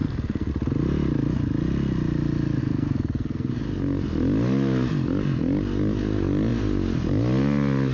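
Snowbike engine (a dirt bike on a snow track kit) running under throttle while riding, its pitch rising and falling several times in the second half as the revs go up and down.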